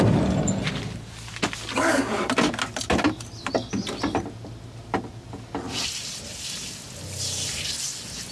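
A van's side door is unlatched and pulled open with a clunk at the start, followed by a few knocks and clicks. From about six seconds in, water sprays steadily from a hose as a rinse.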